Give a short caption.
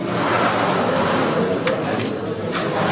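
Indistinct murmur of voices in a large hall, rising and falling.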